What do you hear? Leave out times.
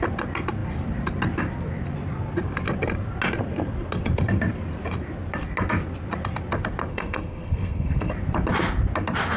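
Slate pencil pieces crunching and crackling as a hand-held rock crushes them against a slab, in irregular clusters of sharp cracks.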